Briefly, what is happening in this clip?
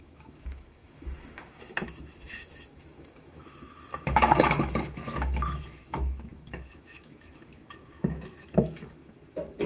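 Water poured from a copper kettle into a metal pail of dried apricots.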